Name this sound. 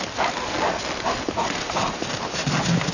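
footsteps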